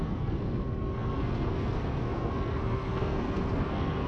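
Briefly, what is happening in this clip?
Go-kart running at speed, heard from on board.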